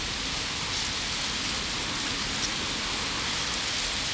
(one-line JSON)
{"title": "počerady Česká republika - rakosí ve větru", "date": "2016-12-02 13:31:00", "latitude": "50.42", "longitude": "13.66", "altitude": "250", "timezone": "Europe/Prague"}